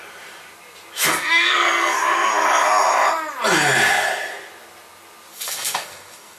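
A man's long, wavering strained cry of about two and a half seconds, followed at once by a second loud cry that falls steeply in pitch, echoing in a small tiled room.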